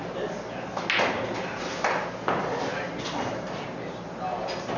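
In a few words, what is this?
pool balls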